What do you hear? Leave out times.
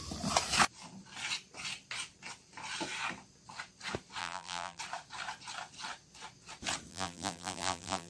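Metal spoon stirring and scraping a thick, crumbly mixture in a non-stick frying pan, in quick rhythmic strokes.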